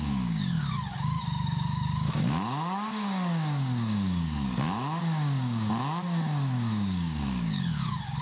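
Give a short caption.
BMW K-series motorcycle's inline engine revved repeatedly while standing.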